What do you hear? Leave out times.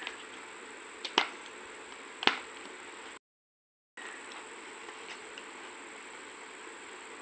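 Cardboard box and product packaging being handled and opened.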